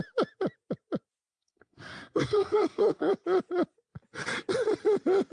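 Men laughing hard: rapid bursts of 'ha-ha' laughter, about five pulses a second, in three bouts with short breaks between them.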